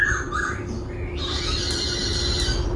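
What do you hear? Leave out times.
Laughingthrush singing, switching constantly between phrases: whistled notes and glides, rapid chatter and harsher calls.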